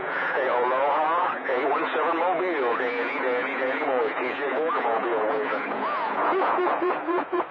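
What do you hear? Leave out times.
Voices coming over a CB radio receiving channel 28 skip: garbled, narrow-sounding radio speech that the listener can barely make out, with voices overlapping.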